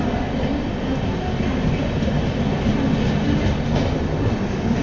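Red-and-grey LHB passenger coaches of an Indian Railways express rolling past close by, a steady rumble of wheels running on the rails.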